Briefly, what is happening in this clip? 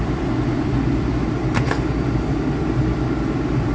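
A steady low mechanical hum, with scattered light clicks and taps of a plastic serving utensil against foil pans and a paper plate as pasta and meatballs are served.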